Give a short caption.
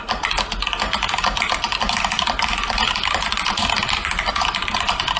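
Fast, continuous typing on a stock, unmodified Keychron K2 version 1 mechanical keyboard.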